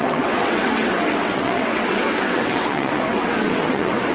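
NASCAR Winston Cup stock cars' V8 engines racing past in a pack: many engines at once, blending into one steady, loud wall of engine noise.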